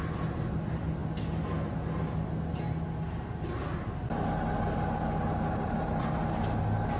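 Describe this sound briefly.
Large hydraulic press running, its pump motor giving a steady low hum.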